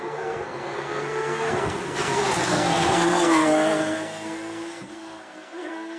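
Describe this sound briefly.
Rally car at full speed on an asphalt stage.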